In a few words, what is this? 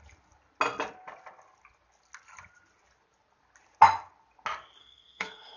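ladle and pot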